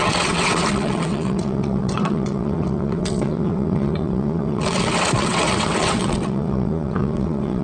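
Plastic zip-top bag crinkling in a few short bursts as crushed walnuts are pinched and shaken out of it, over a steady low hum.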